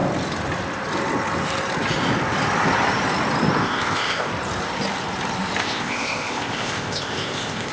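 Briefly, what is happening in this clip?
A car running close behind on the road, engine and tyre noise.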